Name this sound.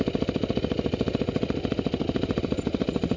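dirt bike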